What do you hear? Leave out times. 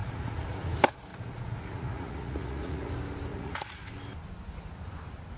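Pitched baseballs smacking into a catcher's leather mitt.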